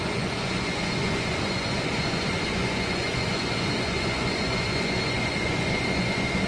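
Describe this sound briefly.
Steady roar of centrifugal chiller machinery with a constant high-pitched whine.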